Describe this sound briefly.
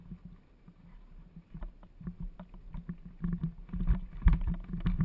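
Mountain bike ride heard from a helmet camera: after a quiet start with scattered clicks.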